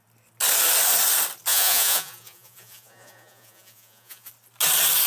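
Alloyman 6-inch cordless battery mini chainsaw running in three short bursts as it cuts through small tree limbs: two close together about half a second in, and a longer one near the end.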